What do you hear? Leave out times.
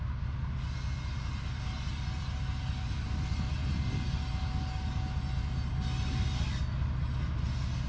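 Pakistan Railways GEU40 diesel-electric locomotive approaching with its train: a steady low engine rumble that grows gradually louder.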